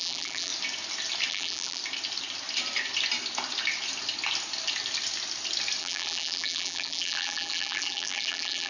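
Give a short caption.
Battered chicken pieces deep-frying in hot oil in a stainless steel pan: a steady sizzle of bubbling oil, thick with fine crackles.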